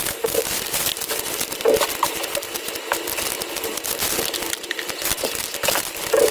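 Small clear plastic bags of beads crinkling and rustling as they are handled and packed into a plastic drawer, with irregular light clicks and taps.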